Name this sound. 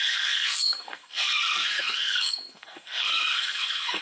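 fishing reel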